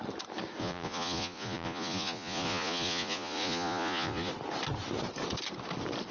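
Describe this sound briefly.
Dense, irregular metallic clicking and rattling of hand tools working on a mobile crane's wheel nuts.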